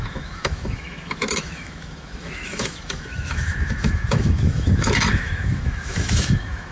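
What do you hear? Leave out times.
Scattered plastic clicks, knocks and rustles as a 1986 Peugeot 305's automatic gear selector and its plastic console trim are handled and worked loose.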